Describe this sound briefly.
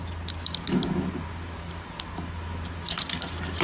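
Small clicks and knocks of plastic and metal parts being handled as a 3D printer extruder assembly and its circuit board are fitted together.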